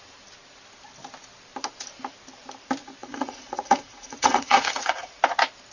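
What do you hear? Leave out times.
Handling noise from a plastic Apple MagSafe power adapter and its cable on a cutting mat: scattered small clicks, taps and rustles.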